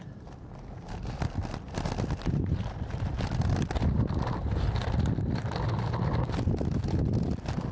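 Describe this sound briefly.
Wind rumbling on the microphone of a camera riding on a moving bicycle.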